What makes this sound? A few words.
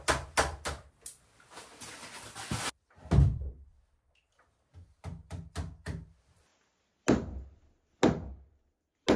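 carpentry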